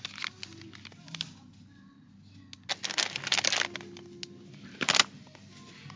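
Plastic food packets crinkling as they are handled: a longer rustle about three seconds in and a short sharp one about five seconds in, over a faint low hum.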